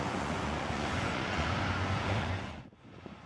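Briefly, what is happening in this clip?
Tram and street traffic noise, a steady rumble of a CAF Urbos tram running along the street.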